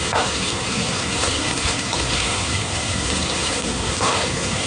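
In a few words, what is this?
frying pan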